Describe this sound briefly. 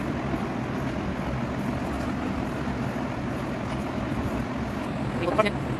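A steady background hum and hiss.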